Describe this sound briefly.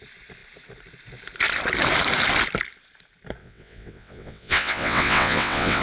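A few sharp knocks as a pole-mounted action camera is handled.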